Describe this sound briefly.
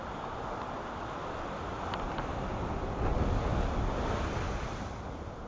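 Ocean surf breaking and washing over the rocks of a jetty, with wind buffeting the microphone.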